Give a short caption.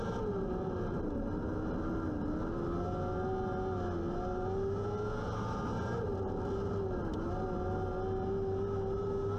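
Micro sprint car engine heard from inside the cockpit.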